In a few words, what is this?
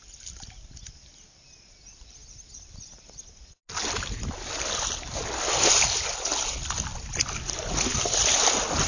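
wading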